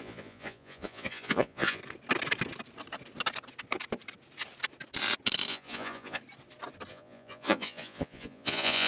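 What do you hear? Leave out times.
Wire-feed welder crackling and sputtering as it welds the steel frame rail.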